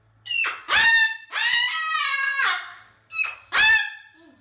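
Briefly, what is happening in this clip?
Moluccan cockatoo screaming.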